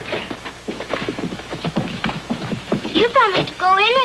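Horses' hooves clopping irregularly on a dirt street as the horses shift and stop. Near the end a horse gives a loud, wavering whinny.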